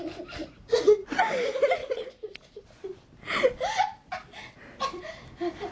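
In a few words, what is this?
laughter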